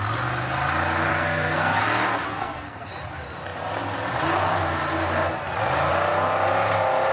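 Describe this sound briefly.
Mud bog race truck's engine idling.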